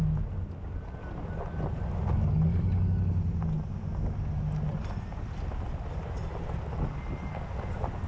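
Jeep running along a rough dirt track, its engine note swelling a few times as it drives, with scattered knocks and rattles from the body and tyres over the bumps. Wind buffets the microphone.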